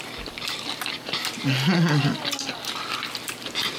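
Close-miked chewing of a mouthful of meatloaf, with small wet mouth clicks. A short hummed "mm" of enjoyment comes about two seconds in.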